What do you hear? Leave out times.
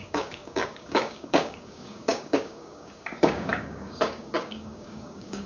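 Clothing rustle from a shiny jacket as a person stretches: a scattered run of sharp, uneven crackles and crinkles.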